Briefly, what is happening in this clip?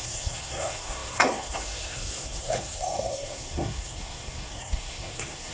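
Fish pieces and chili paste simmering in water in a wok with a steady sizzling bubble, and a spatula stirring, knocking against the pan a few times.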